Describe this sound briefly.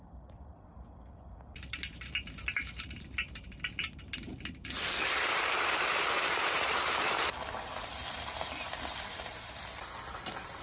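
Hot oil crackling and popping with sharp clicks.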